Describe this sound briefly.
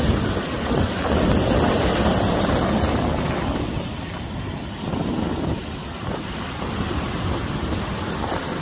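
Ocean surf breaking and washing up a sandy beach: a continuous rush that swells and eases with each wave, with wind rumbling on the microphone.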